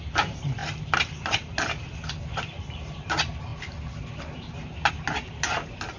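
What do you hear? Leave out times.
Chopsticks clicking and tapping against an aluminium wok as pieces of climbing perch are turned in the braising sauce.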